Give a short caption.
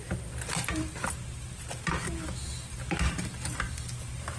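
Kitchen knife cutting through a crisp, pan-fried mughlai paratha on a plate.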